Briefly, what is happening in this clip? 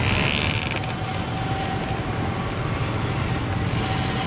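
Steady engine and road noise from a crowd of motorcycles waiting at a railway level crossing.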